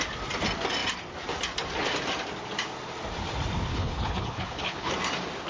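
Heavy dump truck crossing railway tracks, its metal body and tailgate rattling and clanking over the rails, with a low engine rumble in the middle.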